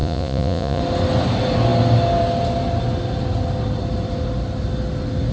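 A steady low mechanical hum with a few faint steady tones above it, unchanging throughout.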